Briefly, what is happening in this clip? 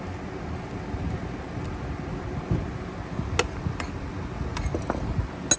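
Light clicks and clinks of a plastic lawn mower carburetor and its fuel line being handled over a small metal parts tray.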